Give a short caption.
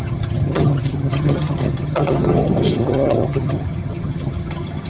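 Small-boat ambience while a fish is being handled: a steady low rumble with a few sharp knocks and clicks, and a few faint wavering calls in between.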